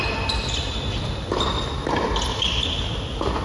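Tennis balls struck by rackets in a quick net exchange of a doubles rally, about six sharp hits in four seconds, with rubber-soled shoes squeaking on the hard court between them.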